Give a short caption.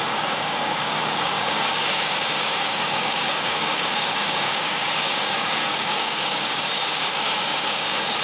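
A John Deere 9410R tractor's engine runs steadily while the Brent 1082 grain cart's auger unloads shelled corn into a semi trailer, with a rushing hiss.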